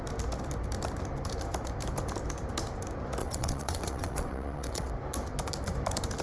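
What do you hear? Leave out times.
Typing on a computer keyboard: irregular runs of quick key clicks with a few short pauses, over a low steady hum.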